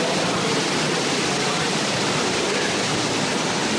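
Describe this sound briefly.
Steady rushing noise, like running water at the seal pool, with faint voices murmuring in the background.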